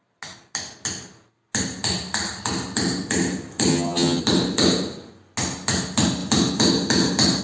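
Hammer blows driving a metal anchor up into a drilled hole in a reinforced-concrete ceiling slab. After about a second of quiet come three strikes, a short pause, then steady, rapid hammering at about three to four blows a second, each with a short metallic ring.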